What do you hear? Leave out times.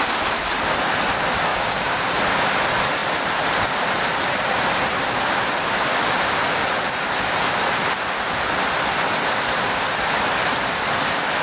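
Heavy rain falling steadily, a dense even hiss of drops on puddles and wet ground.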